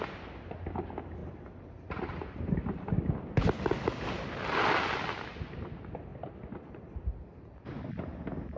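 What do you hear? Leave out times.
Aerial fireworks bursting overhead.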